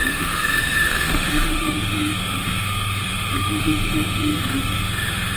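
Suzuki V-Strom DL1000's 90-degree V-twin engine running at low road speed, a steady low hum whose note grows stronger about one and a half seconds in.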